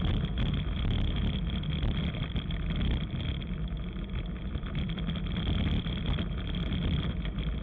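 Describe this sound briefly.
Steady rushing of wind over a bicycle-mounted camera's microphone, mixed with tyre and road rumble, as a road bike rolls downhill on rough asphalt. A thin steady high tone runs underneath.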